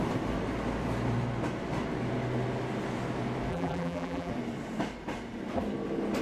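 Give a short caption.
Diesel railcar running along the line, heard from inside the car with its windows open: engine drone under a steady rush of wind.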